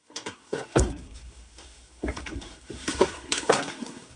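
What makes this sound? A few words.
knocks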